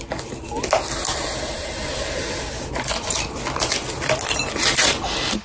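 Paper label being torn and peeled off a plastic water bottle: a run of tearing and crinkling with scattered sharp crackles, stopping suddenly near the end.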